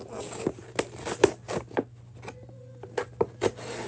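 Stiff clear plastic toy packaging being gripped and pried apart to free a toy monster truck: a run of irregular clicks, crackles and scrapes of plastic.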